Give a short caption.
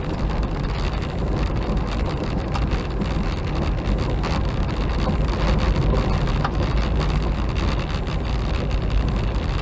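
Car driving along an unsealed gravel road, heard from inside the cabin: a steady low rumble of tyres and engine with a constant fine crackle of gravel under the tyres.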